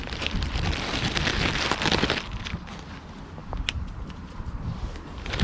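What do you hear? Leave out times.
Plastic bag of bird food rustling and crackling as it is handled, in two long stretches.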